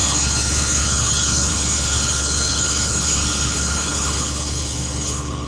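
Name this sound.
hammer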